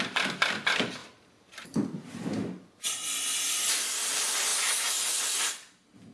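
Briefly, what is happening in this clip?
Aerosol spray can of conformal coating: a brief spray.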